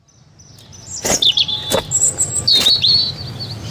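Birds chirping and whistling in short, high-pitched calls, starting about a second in.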